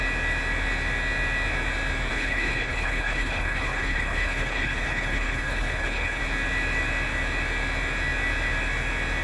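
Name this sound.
hum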